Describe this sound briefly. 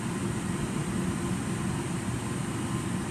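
Steady hum of a ventilation fan.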